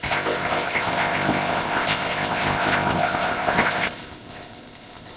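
Pot of chopped red peppers and onions in water and vinegar boiling on the stove, a steady bubbling hiss that starts abruptly and cuts off about four seconds in. A faint steady hum remains after it.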